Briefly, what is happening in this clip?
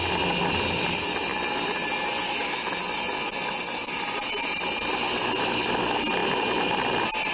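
Table saw running, its spinning blade cutting through a wooden board with a steady, loud, dense whine.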